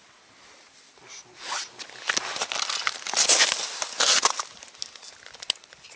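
Crackling, rustling noise of a padded winter jacket sleeve and gloves rubbing right at the microphone, with scattered sharp clicks, rising about one and a half seconds in and loudest around the middle before it dies down.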